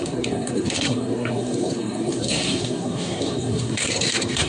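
Toasted sandwich handled on a paper plate: a few faint crackles and taps of crisp toast, then a quick cluster of crackles about four seconds in as a piece is picked up.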